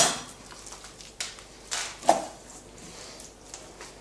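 Kitchen handling sounds: a knife and raw chicken being worked on a wooden cutting board and in a bowl. A loud knock right at the start, then a few lighter knocks and clinks over the next couple of seconds.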